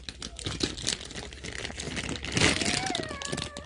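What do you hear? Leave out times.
Shiny plastic toy wrapper crinkling and rustling as it is pulled and torn open by hand.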